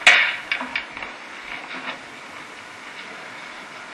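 A single sharp snap of a film clapperboard marking the take, followed by a few faint clicks and then quiet studio room tone.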